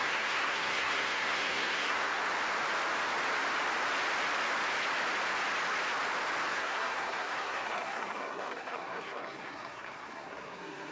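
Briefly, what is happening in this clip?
Ducati 848's L-twin engine running hard at speed, heard from on board under heavy wind rush.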